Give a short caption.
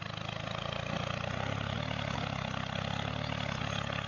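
Homemade mini tractor's small motor running steadily.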